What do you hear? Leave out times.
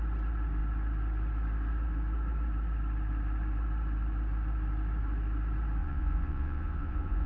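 Kawasaki ZX-6R's inline-four engine idling steadily, with no revving, heard through a camera mounted on the bike.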